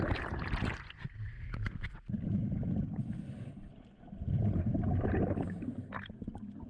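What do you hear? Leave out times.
Underwater gurgling of a diver's breathing.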